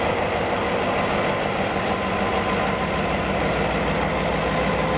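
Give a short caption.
Taiwan Railway diesel locomotive hauling a freight train of open gondola wagons.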